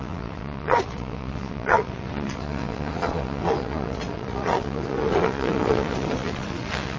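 A search-and-rescue dog barking at the rubble in single barks, roughly one a second, the kind of signal a search dog gives when it has picked up a person's scent. A steady low hum runs underneath.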